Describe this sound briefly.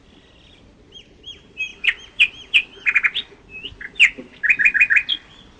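Birds chirping: short, sharp chirps, often in quick runs of four or five notes.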